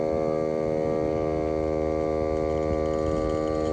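Small electric air compressor running steadily, pumping up a stainless-steel water fire extinguisher used as a pressurised sprayer; a loud, even hum.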